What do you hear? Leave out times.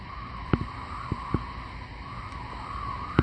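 Strong wind rushing, with a wavering whistle that rises and falls throughout, broken by a few sharp clicks.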